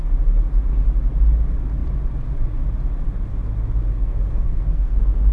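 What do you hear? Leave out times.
A steady low rumble with a faint hiss above it and no clear events.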